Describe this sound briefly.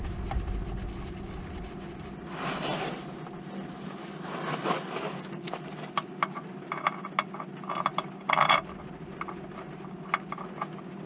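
Socket tools working on bolts on a car's gearbox casing. Scattered metallic clicks and scrapes come first.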